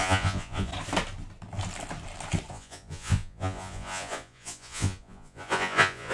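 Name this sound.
card packs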